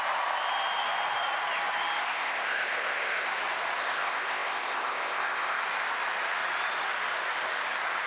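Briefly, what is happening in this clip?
Large ballpark crowd applauding, a steady wash of clapping.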